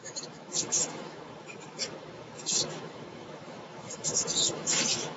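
Black marker drawing on a cardboard cutout: faint, short scratchy pen strokes, a few single ones and then a quick run of them near the end.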